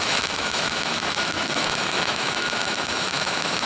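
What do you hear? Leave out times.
Stick-welding arc (shielded metal arc welding) burning steadily as an electrode runs a bead along a plate: a continuous hiss with many small rapid pops.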